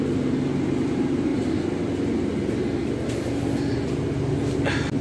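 Bus engine running, heard from inside the passenger cabin as a steady low drone with a hum. A brief sharp noise about five seconds in.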